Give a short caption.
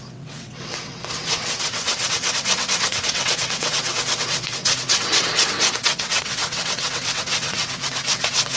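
A wet shaving brush being swirled and scrubbed against shaving soap to load and whip up the lather: a continuous, scratchy, bristly rubbing made of rapid strokes.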